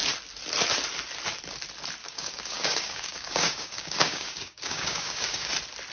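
Plastic packaging crinkling and rustling in uneven crackles as a bag of diamond painting drill packets is handled and opened.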